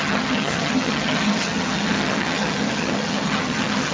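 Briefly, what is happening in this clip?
Aquarium water circulation: a steady rush of moving water with a constant low hum, typical of a pump pushing water through the tank.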